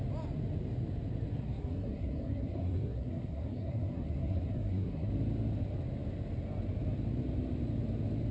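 Motorcycle running at a steady speed on the road, a dense low rumble that holds without a break.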